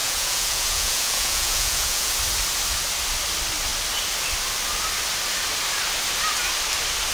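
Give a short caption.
Outdoor garden ambience: a steady, even rush of noise, with occasional low rumbles and a few faint short chirps.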